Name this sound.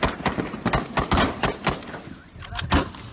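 gunfire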